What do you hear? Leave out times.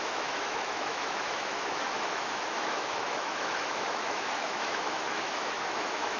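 Waterfall cascading into a pool: a steady, even rush of falling water, more hiss than deep rumble, with no breaks or changes.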